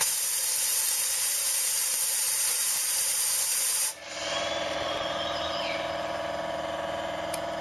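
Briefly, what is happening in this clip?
Compressed-air cavity-wax spray wand blasting Dintrol inside a car's box section, in four hissing bursts.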